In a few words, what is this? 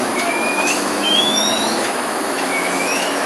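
bird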